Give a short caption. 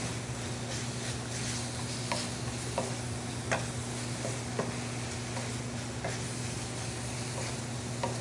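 Pork and lemongrass paste sizzling in a steel pan over a gas burner as a wooden spatula stirs it, with scattered clicks of the spatula knocking against the pan.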